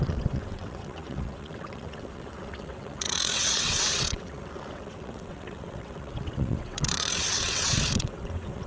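Trolling reel being cranked in three short bursts of about a second each, a hissing whir, as a hooked zander is reeled in. Under it, a steady low rumble of wind on the microphone and the boat's outboard running at trolling speed.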